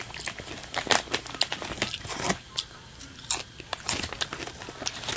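A person chewing crunchy snack chips right at the microphone: irregular, crisp crunches, several a second.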